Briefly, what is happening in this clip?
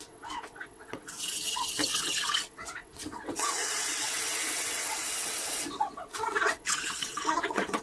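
Water pouring into a stainless steel pot in three spells, stopping and starting.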